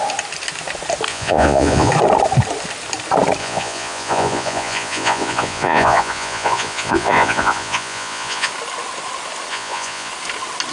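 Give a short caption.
Underwater sound picked up by a camera in its housing.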